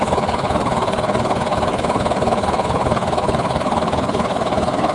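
Truck engine idling steadily, a low even throb.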